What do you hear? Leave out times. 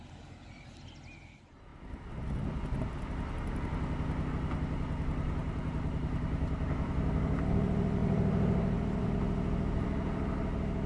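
Ford Mustang GT's 5.0-litre V8 heard from outside the car.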